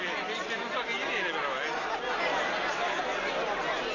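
A large, tightly packed crowd talking all at once: a steady din of many overlapping voices.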